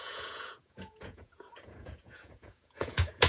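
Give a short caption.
Close handling noise.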